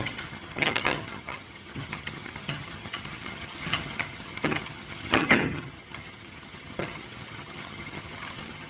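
Footsteps and scattered knocks as someone walks into a room, with a heavier thud about five seconds in, over the steady hiss of an old film soundtrack.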